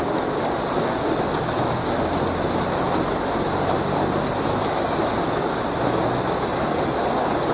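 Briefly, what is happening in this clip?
Steady rain falling on a street and roofs, a continuous even hiss with a few sharp ticks of single drips.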